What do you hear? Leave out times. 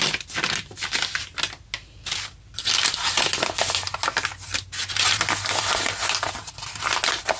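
Coffee-dyed, oven-dried paper envelopes being handled and shuffled by hand, crinkling and rustling in irregular bursts with short pauses between them.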